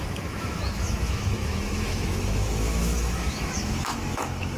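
A steady low rumble with a few faint high chirps, then two sharp clicks about a third of a second apart near the end.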